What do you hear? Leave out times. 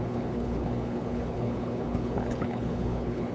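Steady mechanical hum, a low drone with a constant tone, like a fan or air-conditioning unit running.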